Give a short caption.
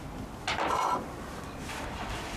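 Red-handled snips working at the terminal box of an air-conditioner scroll compressor. A few light metallic clicks come first.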